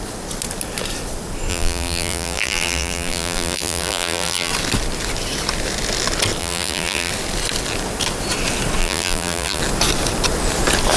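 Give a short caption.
Hands handling food and small objects on a wooden plank.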